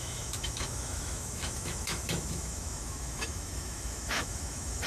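Short puffs of R-410a gas hissing out as the gauge-manifold hoses are purged to blow moisture out: several brief bursts, the two loudest near the end.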